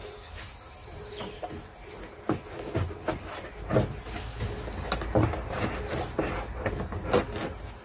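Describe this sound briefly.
Hard plastic knocks and clicks as a new pleated air filter is pushed into a car's plastic airbox and the airbox cover is worked into place.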